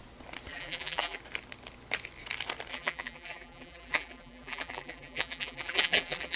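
Trading-card booster pack wrapper crinkling in the fingers as it is torn open: a string of irregular small crackles, thicker near the end.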